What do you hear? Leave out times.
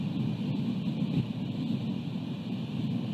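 Wind buffeting an outdoor nest camera's microphone: a loud, unbroken rumble with a steady hiss above it.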